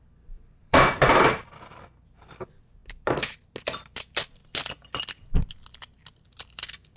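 Close-up crunching of a taco being eaten: a loud crackling burst about half a second in, then a run of short, irregular crunches.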